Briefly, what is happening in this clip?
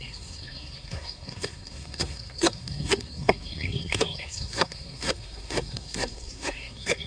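Insects trilling steadily in a high, unbroken band, with scattered short bird chirps.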